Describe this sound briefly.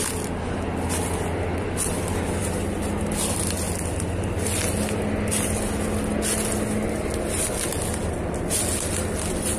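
Footsteps crunching through dry leaf litter and brush.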